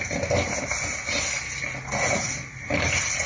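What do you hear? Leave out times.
Hands mixing and squeezing wet flour dough in a stainless steel bowl: irregular scuffling with a few soft knocks against the bowl.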